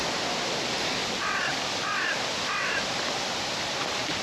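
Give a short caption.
Steady rush of wind and water.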